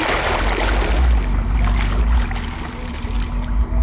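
Pool water splashing and sloshing under a swimmer's arm strokes, loudest in about the first second and softer after, over a low steady rumble.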